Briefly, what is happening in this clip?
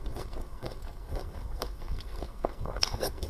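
Close-miked eating: wet chewing and biting on noodles, with many small mouth clicks and a few louder slurps spread through.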